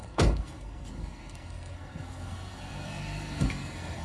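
A vehicle engine running with a steady low rumble, with one sharp thump about half a second in and a softer one near the end.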